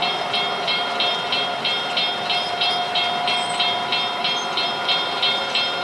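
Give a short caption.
O-scale model diesel train's sound system running through a grade crossing.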